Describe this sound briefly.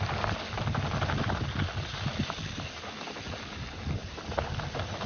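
Mountain bike ridden down a dirt trail, heard from a helmet camera: wind rumbling on the microphone over tyre noise, with scattered knocks and rattles from the bike.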